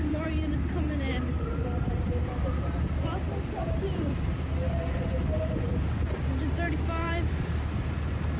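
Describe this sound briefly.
Parked fire engines' diesel engines idling: a steady low rumble, with people's voices talking in the background.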